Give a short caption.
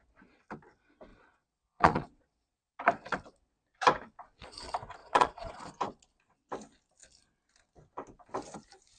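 Gloved hands working a rubber coolant hose onto the plastic coolant reservoir's outlet: scattered short knocks, clicks and rubbing of rubber and glove against plastic, at irregular intervals.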